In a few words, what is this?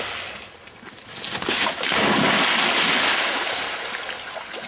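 dog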